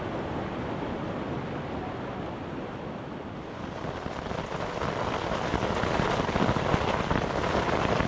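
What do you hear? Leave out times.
Whitewater mountain creek rushing over boulders.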